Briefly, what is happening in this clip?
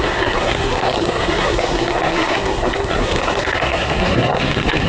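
Mountain bike tyres rolling over a packed-gravel trail: a steady crackle of grit under the tyres with a steady hum and wind on the microphone.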